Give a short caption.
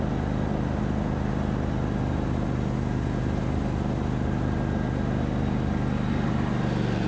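Gator-Tail GTR40XD mud motor running steadily, pushing the boat along under way.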